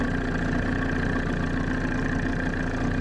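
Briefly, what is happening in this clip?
A boat's motor running steadily: an even hum with a constant higher whine above it.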